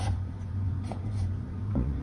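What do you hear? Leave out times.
A cardboard watch box being handled.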